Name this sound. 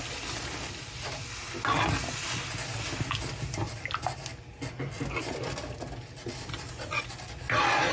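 frying pan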